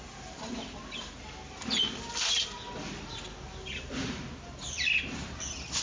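Dry wheat-straw chaff being tipped into a metal tub, rustling in short bursts, the loudest about two seconds in. A few short chicken calls sound over it.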